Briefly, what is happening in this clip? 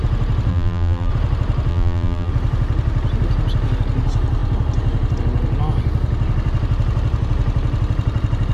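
Bajaj Avenger 220's single-cylinder engine running under the rider.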